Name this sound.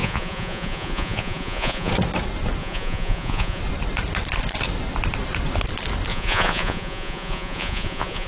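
soap cutting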